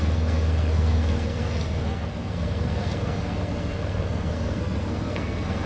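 Low, steady engine of the vehicle towing a sailboat on a wheeled trailer, easing off slightly about one and a half seconds in, with a few faint clicks and knocks.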